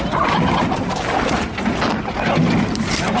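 Irregular rustling, crunching and small knocks of hands working a corner support of electric poultry netting loose and of footsteps on wood-chip mulch. A faint short pitched call sounds near the end.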